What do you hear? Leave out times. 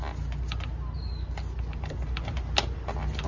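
Flathead screwdriver clicking and scraping against a small metal factory hose clamp on a coolant expansion tank hose as it is pried at.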